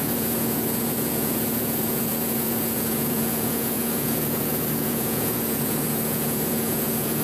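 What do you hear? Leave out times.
A small propeller plane's engine and propeller, heard from inside the cabin.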